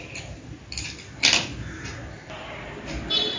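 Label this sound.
clicks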